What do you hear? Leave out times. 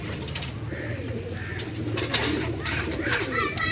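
Small caged Australian parrots chirping and twittering.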